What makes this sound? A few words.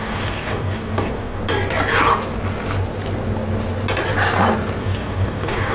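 spatula stirring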